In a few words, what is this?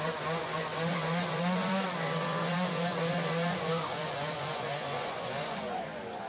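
chainsaw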